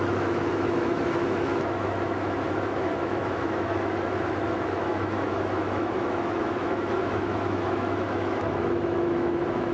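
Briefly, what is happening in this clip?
Boat engine running steadily: a loud, unchanging hum with a constant tone.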